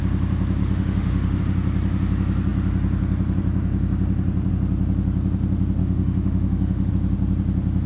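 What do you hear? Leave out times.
Motorcycle engine running at a steady pitch, heard from on the bike.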